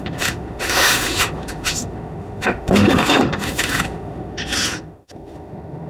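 Small clicks, taps and brief scrapes of steel pliers and tiny silver bezel rings being handled and set down on the bench, with the loudest clatter about two and a half seconds in.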